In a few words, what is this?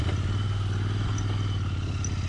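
motorcycle engine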